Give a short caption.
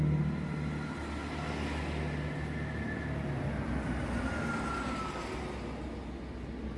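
Class 166 diesel multiple unit moving past along the platform, its underfloor diesel engines droning steadily with wheel and rail noise.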